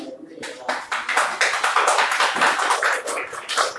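A small group of people clapping by hand, the applause building about a second in and carrying on.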